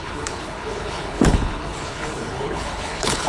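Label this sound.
knock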